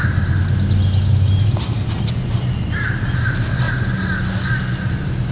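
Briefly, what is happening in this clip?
Crows cawing in several separate bursts, with small birds chirping in between, over a steady low rumble.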